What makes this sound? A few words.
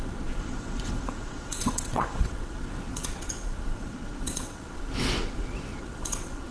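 computer mouse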